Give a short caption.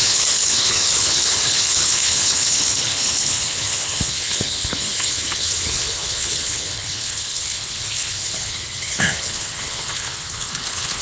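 N-gauge model train, a 651 series coupled with an E353, running on its track with a steady high hiss of wheels and motor. It fades gradually as the train runs on.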